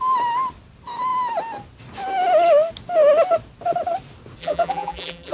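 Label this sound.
child's voice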